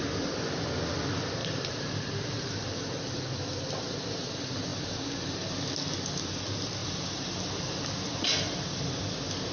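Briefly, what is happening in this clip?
Stuffed dough balls (masala baati) deep-frying in hot oil in a pot, freshly put in: a steady sizzle of bubbling oil.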